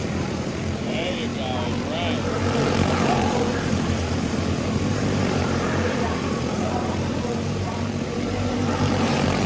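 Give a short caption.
A pack of Senior Honda quarter midget race cars running their small single-cylinder engines at racing speed around a short oval.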